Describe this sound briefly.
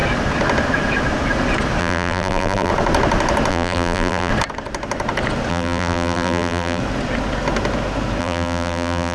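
Jeep Wrangler driving over a rough dirt trail: steady engine and tyre noise with continual rattling and knocking.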